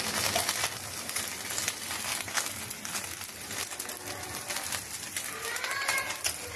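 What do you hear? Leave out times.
Dried fish sizzling and crackling as it fries in a hot pan, a steady hiss full of small pops.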